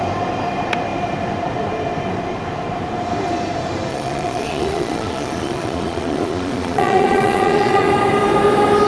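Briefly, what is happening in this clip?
A 185-series electric train running through a station at speed: loud running noise with a steady motor hum whose tones slowly fall in pitch as it fades.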